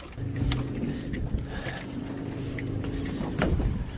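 A boat motor starts about half a second in and runs with a steady low hum, with a few short clicks and knocks over it.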